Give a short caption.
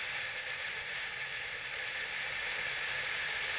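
Wind rushing over the microphone of a camera riding on a moving motorcycle, a steady roar with the engine faint underneath.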